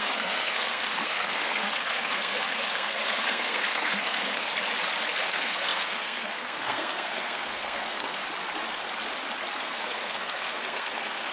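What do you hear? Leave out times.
Shallow creek water rushing and splashing over a low rock ledge and between flat stones, heard close up as a steady hiss.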